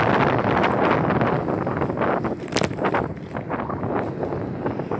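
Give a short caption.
Wind buffeting the microphone of a moving camera.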